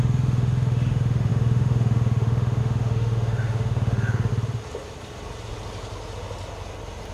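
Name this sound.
vehicle engine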